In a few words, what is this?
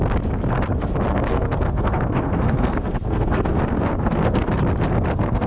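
wind noise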